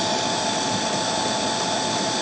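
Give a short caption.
Portable diesel air heater running steadily: fan and burner noise with a constant whine.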